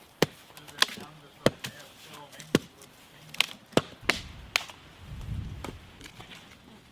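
Wood striking wood as dead branches are broken up for firewood: about nine sharp, irregularly spaced knocks and cracks.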